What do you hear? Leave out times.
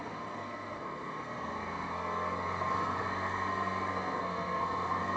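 Yamaha Grizzly 550 ATV's single-cylinder engine running on the road, its pitch rising and falling as the throttle opens and closes.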